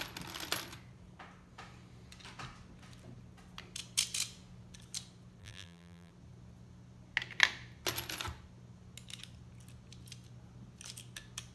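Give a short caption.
Brass rifle cases clinking and clicking as they are handled one at a time: fed into a Lee hand priming tool, a primer pressed into each case head with the lever, and the primed cases set into a plastic loading block.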